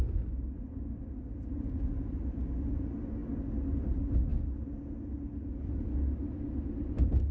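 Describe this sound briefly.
Car driving on a city road: a steady low rumble of tyres and engine, with a few short clicks or knocks.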